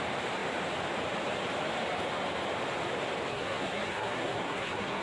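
Steady rushing wash of water splashing from several swimmers' front-crawl strokes and kicks, in an indoor pool hall.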